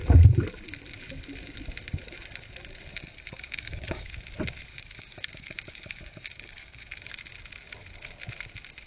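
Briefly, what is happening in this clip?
Underwater sea ambience heard through a camera housing during a breath-hold dive.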